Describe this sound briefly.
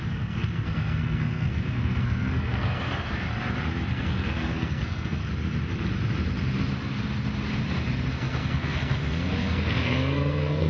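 Engines of off-road mud vehicles running and revving as they plow through a mud pit, the pitch rising and falling.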